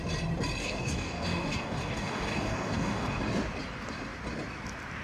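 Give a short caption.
Appenzeller Bahnen electric train pulling away and receding along the track. The wheels click over the rails.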